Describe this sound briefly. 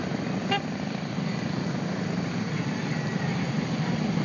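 A long line of motorcycles, largely Harley-Davidson V-twins, riding past one after another with a steady, loud exhaust rumble.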